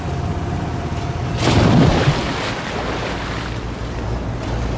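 Boat motor running steadily over rushing water and wind noise, with a sudden louder rush of noise about one and a half seconds in and another jump in loudness near the end.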